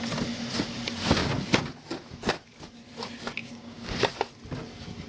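Handling noise from a handheld camera being moved and swung about: irregular knocks, bumps and rubbing against the microphone, over a steady low hum.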